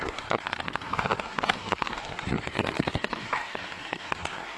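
Heavy rain pouring down, with many sharp, close drop hits over a steady hiss.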